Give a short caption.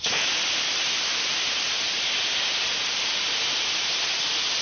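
Amateur experimental solid rocket motor with a moon-burner grain and a graphite-insert phenolic nozzle firing on a static test: it lights with a few crackles.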